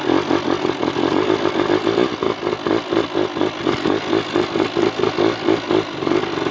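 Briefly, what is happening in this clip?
Small motorcycle engine running under load as the bike rides a rough dirt track carrying timber across it. The engine note rises and falls with the throttle and keeps a steady rapid beat throughout.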